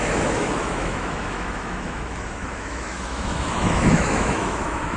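Road noise of a car passing close and driving away, a steady rush that slowly fades, with gusts of wind buffeting the microphone about four seconds in.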